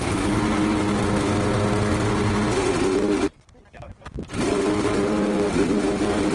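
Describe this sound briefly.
Walk-behind lawn mower converted into a compost shredder, its small single-cylinder engine running steadily under load while shredding wet compost fed into the blade. The sound breaks off abruptly several times and resumes.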